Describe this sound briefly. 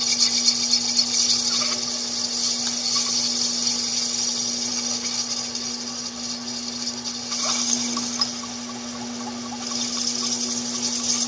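Lathe-mill turning ABS plastic pipe, the tool cutting off long stringy shavings: a steady motor hum under a loud hissing cut.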